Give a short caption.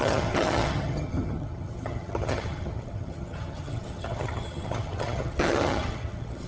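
A few scattered soft knocks and handling noises of clay pieces and tools being moved on a work table.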